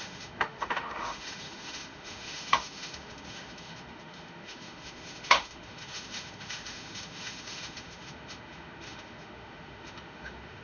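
A few sharp clinks of kitchen containers and utensils being handled and set down, the loudest about five and a half seconds in, over steady low background noise.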